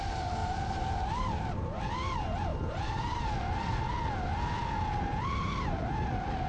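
DJI FPV drone's motors and propellers whining, the pitch rising and falling again and again as the throttle changes, with a low rush of air underneath.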